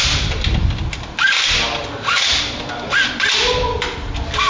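Cordless impact wrench firing in about five short bursts, several starting with a brief rising whine, as it drives bolts under the car.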